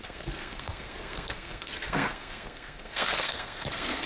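Footsteps crunching and scuffing over a floor littered with fallen plaster debris, with scattered sharp clicks early on and louder scraping scuffs from about halfway through.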